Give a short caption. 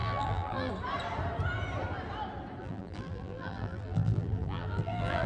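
Volleyball rally in a gym: players' voices calling and shouting over one another.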